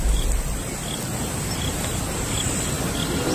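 A pride male lion's territorial roar heard at a distance: the low pulsing grunts at the end of one roar fade out in the first second. A quiet stretch follows with faint insect chirps about twice a second, and near the end the next roar starts to rise.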